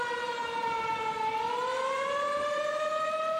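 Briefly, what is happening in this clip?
Outdoor tornado warning siren sounding one long steady tone that slowly sags in pitch.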